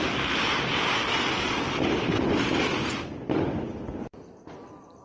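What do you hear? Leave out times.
Ground firework hissing and crackling as it sprays sparks.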